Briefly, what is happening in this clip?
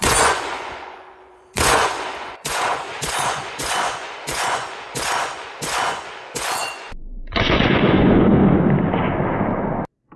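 Suppressed HK SL8 (civilian G36) rifle firing .223 rounds semi-automatically, each shot a sharp crack with a long echoing tail.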